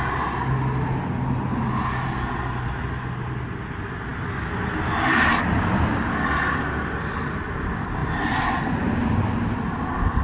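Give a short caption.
Road traffic.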